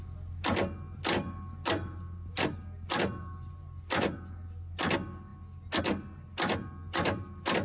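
Starter of a seized 1959 Chevy Biscayne engine being jumped with a screwdriver: repeated sharp metallic clunks, roughly one to two a second, each with a brief ring, and the engine does not turn over.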